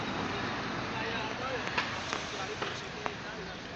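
City street ambience: indistinct voices of people nearby over a steady hum of traffic, with a few sharp clicks in the middle.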